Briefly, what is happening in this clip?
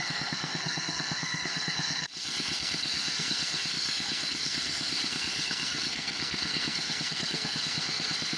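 Old stationary Petter-type diesel engine running steadily with a fast, even beat, belt-driving a band saw (aara) that is cutting through a log, with a high steady whine and hiss from the blade in the wood.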